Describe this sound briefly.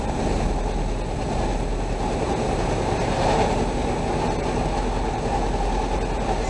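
Chicago CTA Orange Line rapid-transit train running along the track: a steady running noise of wheels on rails.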